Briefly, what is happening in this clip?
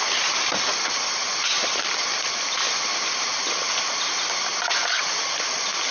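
Steady high-pitched drone of forest insects, with scattered clicks and rustles of gear being handled.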